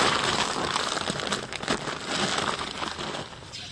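Plastic crinkling and rustling as a red plastic scoop digs humus out of its bag, loudest at first and fading.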